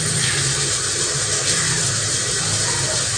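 Steady low hum with a faint even hiss over it, no distinct knocks or events.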